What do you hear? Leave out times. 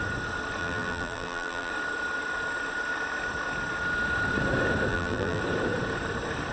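Electric mountainboard rolling on asphalt.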